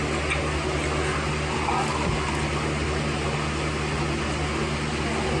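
A steady low hum, with a single faint knock about two seconds in.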